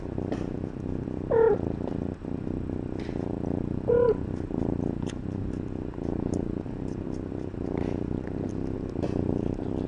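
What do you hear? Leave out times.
Mother cat purring steadily close up.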